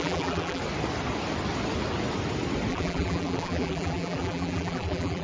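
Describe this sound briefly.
Ocean surf washing and breaking over a rock ledge: a steady, loud rush of white water with no letup.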